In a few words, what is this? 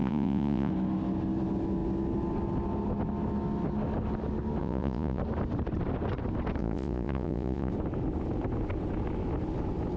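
outboard motor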